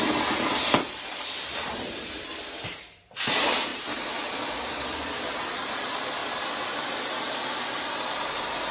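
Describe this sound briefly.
Plasma cutter torch on a CNC plasma table cutting sheet metal: a loud, steady hiss of the arc and its air stream.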